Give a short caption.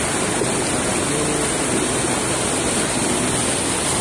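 Steady rushing of a stream of grey, ash-laden water flowing through volcanic debris, loud and unchanging, with no speech.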